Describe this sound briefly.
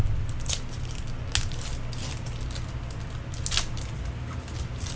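Foil trading-card pack wrapper crinkling in the hands and being torn open, in scattered sharp crackles.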